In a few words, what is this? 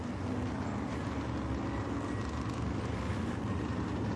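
mechanical drone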